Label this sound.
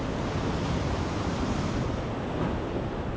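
ocean waves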